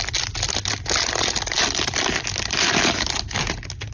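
Foil wrapper of a baseball card pack crinkling as it is torn open and crumpled, with a dense run of crackles that is busiest in the middle.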